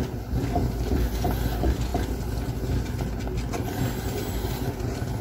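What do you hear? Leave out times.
Wooden spoon stirring cream and butter through a thick tomato sauce in a non-stick frying pan, with soft scrapes and light taps against the pan, over a steady low rumble.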